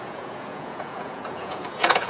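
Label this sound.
miter saw parts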